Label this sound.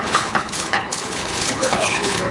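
knife chopping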